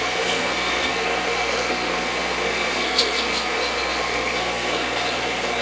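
A steady mechanical hum with several fixed tones in it. Faint, short, high chirps of small birds come through, with a quick run of them about two and a half seconds in.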